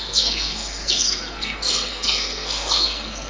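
A bird chirping over and over, short high calls about two a second.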